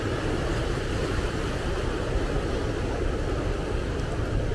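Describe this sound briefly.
Steady rushing wash of ocean surf breaking on a rocky shore, with wind buffeting the microphone in a low rumble.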